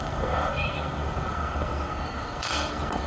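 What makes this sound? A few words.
disc golf basket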